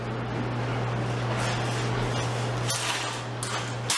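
Metal shopping cart being handled and pushed, rattling with a few sharp clinks over a steady low hum.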